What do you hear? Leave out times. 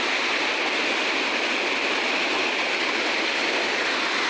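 Water of a rocky waterfall cascading and splashing over stone ledges: a steady rush that jumps abruptly louder or softer several times.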